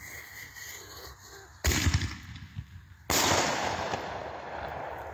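Consumer firework going off on the ground: two sharp bangs about a second and a half apart, the second followed by a crackling hiss of falling sparks that slowly fades.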